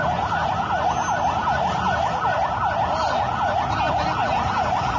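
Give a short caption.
Siren sounding continuously in a fast up-and-down yelp, loud over a low background rumble.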